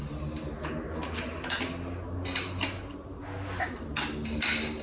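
Irregular light metallic clicks and ticks of a hand tool working on the number two connecting-rod cap of the Galaxie's engine, under a faint steady low hum. The bottom end is being opened up to find the bearing that has been shedding metal into the oil.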